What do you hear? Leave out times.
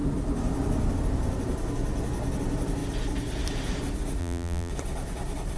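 Albrecht Dürer watercolour pencil shading on a coloring-book page: a soft scratching of pencil lead on paper that swells and fades with the strokes, with a few light taps.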